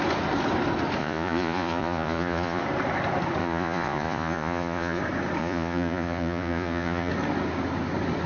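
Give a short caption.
Model trains running on a layout: a steady rumble and whir of small motors and wheels on track, with scattered clicks of wheels over rail joints.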